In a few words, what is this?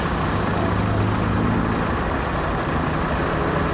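truck engine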